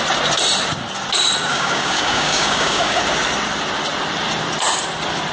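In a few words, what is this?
pigeon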